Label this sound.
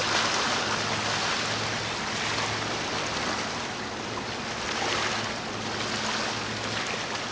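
ocean waves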